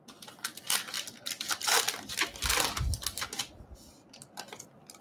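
Wrapper of a 2020 Allen & Ginter X trading card pack being torn open and crinkled by hand: a quick run of sharp crackles and tearing rustles, loudest in the middle and thinning out near the end.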